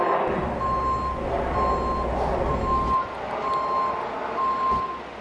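Vehicle backup alarm beeping a single steady high tone, about one beep a second, over the low running of a truck engine.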